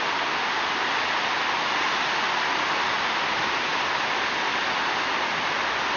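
Steady road-traffic noise from cars idling and creeping through a jammed intersection, heard as an even hiss with no distinct horn or engine events.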